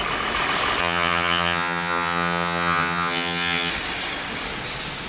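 Diesel shunting locomotive engine idling steadily, with a low hum joining about two seconds in for a second or so.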